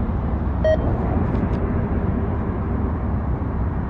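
EMD SD-series diesel-electric locomotive running as it creeps along during switching, a steady low rumble. A single short beep sounds about a second in.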